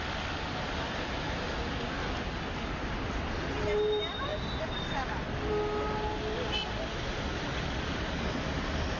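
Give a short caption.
Steady parking-lot traffic noise from cars.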